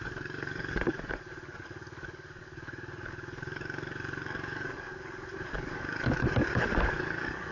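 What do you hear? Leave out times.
Dirt bike engine running at a steady low speed along a rough trail.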